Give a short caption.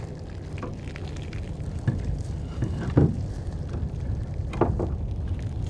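A few small clicks and knocks at irregular intervals over a low steady hum: a wrench tightening fittings on a light aircraft being assembled.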